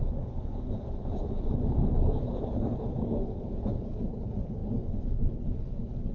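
A thunderstorm: a long, low rumble of thunder over falling rain, with a few faint raindrop ticks.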